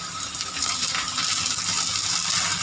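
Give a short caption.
Oil sizzling under parottas frying on a flat nonstick tawa.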